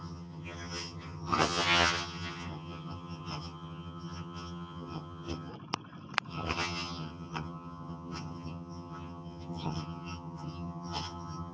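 Water lapping and sloshing against a small wooden outrigger boat's hull, with a louder splash about one and a half seconds in and scattered clicks and knocks, over a steady low hum.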